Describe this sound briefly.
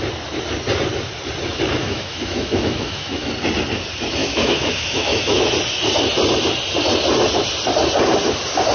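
Steam locomotive running.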